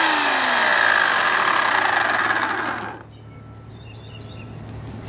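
Sun Joe SWJ700E 14-amp electric chainsaw run with no load. The motor and chain start with a sudden whirr, then fall steadily in pitch as it winds down, stopping about two and a half seconds in.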